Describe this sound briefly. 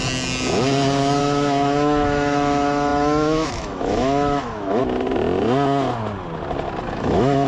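Dirt bike engine heard from on the bike while riding a trail, revving up and easing off again and again.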